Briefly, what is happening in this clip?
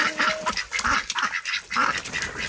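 A flock of domestic ducks quacking and chattering almost without a break.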